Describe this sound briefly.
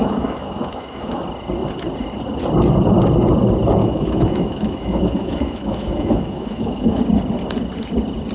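Distant thunder rolling.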